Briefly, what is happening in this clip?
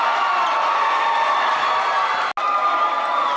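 Basketball game play in a large gym: a ball bouncing on the hardwood floor, sneakers squeaking, and players' and spectators' voices.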